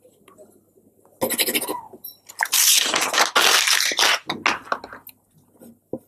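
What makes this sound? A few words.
paper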